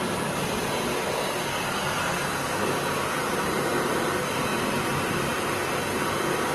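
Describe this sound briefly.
A tap runs quietly over a hand.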